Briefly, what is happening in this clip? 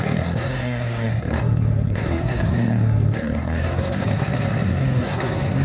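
Royal Enfield Bullet single-cylinder motorcycle engine running and being revved again and again.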